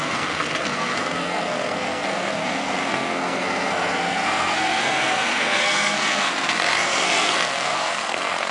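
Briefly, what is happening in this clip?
A pack of dirt-track racing kart engines running hard together, several buzzing pitches rising and falling over one another as the karts accelerate and lift through the turns.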